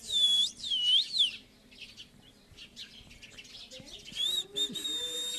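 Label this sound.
parakeet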